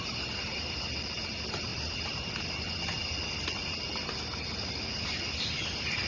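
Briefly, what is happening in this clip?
Night insect chorus: crickets trilling steadily at two high pitches.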